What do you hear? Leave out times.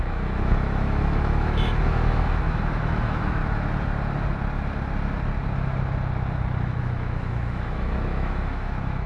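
Single-cylinder engine of a KTM Duke 690 motorcycle running under way, heard from the rider's position with steady wind and road noise.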